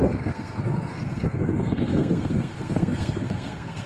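Felt-tip marker writing on a whiteboard: a run of short, irregular scratchy strokes over a low background noise.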